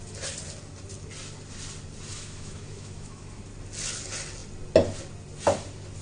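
Dry-roasted spices and dried red chillies rustling as they are scooped by hand from a steel plate into a steel mixer-grinder jar, with two sharp metallic clinks of steel against steel near the end, less than a second apart.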